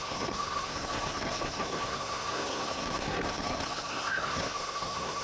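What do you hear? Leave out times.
Outdoor sound of an approaching thunderstorm sped up twenty times, squeezed into a steady hissing rush with a thin constant whine and scattered sharp clicks.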